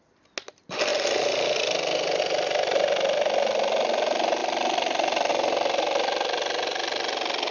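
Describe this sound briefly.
Parkside 20 V cordless jigsaw with its pendulum action switched on, cutting through laminate flooring with a wood-cutting blade.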